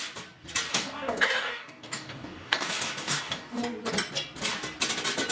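Irregular clanks and clinks of steel pipe and frame pieces knocking together as a grass cutter's steel frame and pipe roller are handled and fitted by hand, some strikes ringing briefly.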